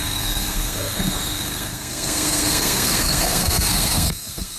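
A 4x4 vehicle running, under a steady hiss that grows louder about two seconds in, then cuts off abruptly a little after four seconds.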